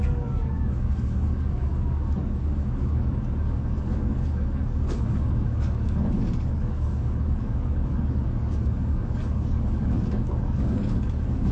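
Steady low rumble of a V/Line passenger train running along the track, heard from inside the carriage, with a few faint clicks.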